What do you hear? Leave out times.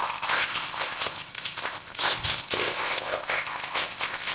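Clear plastic bag around a magazine being crinkled and pulled open by hand: a continuous crackling.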